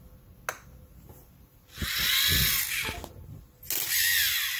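LEGO Mindstorms EV3 motor whirring as it drives the robot arm through its small-to-large gear train, in two runs of about a second each. A sharp click comes at the start of the second run.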